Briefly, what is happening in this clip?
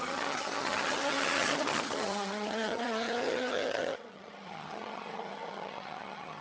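Cars launching down a drag strip, their engines revving hard up through the gears: the pitch climbs and drops back at each gear change, over several runs cut together. There is some tyre squeal at the launches.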